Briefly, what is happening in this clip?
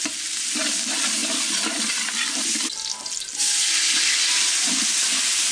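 Minced garlic and green onion frying in hot oil in an aluminium pot and stirred with a metal ladle.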